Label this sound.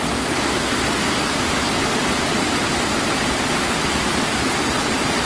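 water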